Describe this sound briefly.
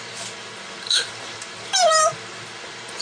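A few short high-pitched squeaks sliding downward, one of them with a fast wobble, made with plastic water bottles held to the mouth.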